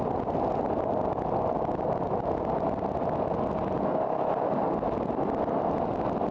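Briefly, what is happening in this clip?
Steady driving noise of a car on the road: even tyre and engine rumble with a steady mid-pitched hum running through it.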